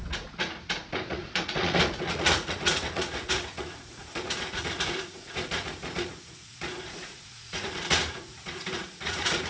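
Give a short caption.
Hands pressing and stretching pizza dough on a metal pizza pan on a stovetop: scattered light clicks and knocks of the pan and hands.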